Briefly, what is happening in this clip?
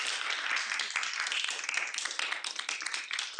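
Audience applauding.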